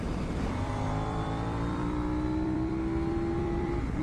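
Onboard sound of a Ducati superbike's V-twin accelerating, its pitch climbing steadily, with a short break and drop in pitch about four seconds in as it changes gear. The first fraction of a second is a rougher engine-and-wind sound before the clearer V-twin note comes in.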